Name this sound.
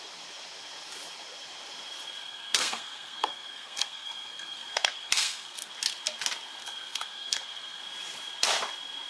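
knife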